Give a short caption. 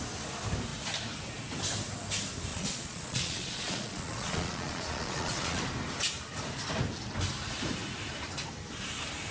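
Automatic high-frequency PVC welding machine running.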